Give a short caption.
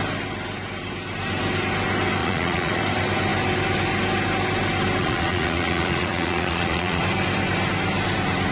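Automatic cap assembly machine running steadily, with a constant motor hum and mechanism noise.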